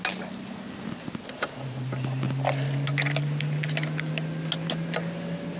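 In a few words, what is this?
air rifle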